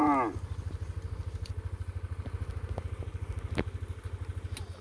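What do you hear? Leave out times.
Cattle mooing.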